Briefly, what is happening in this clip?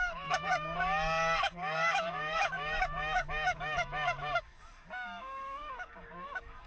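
A flock of snow geese calling.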